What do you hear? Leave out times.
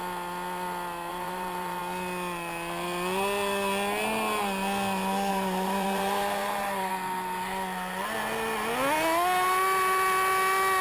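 SH .07 nitro glow two-stroke model engine with a tuned pipe, a converted RC car engine, running an APC 5x3 propeller on a hand-held RC plane.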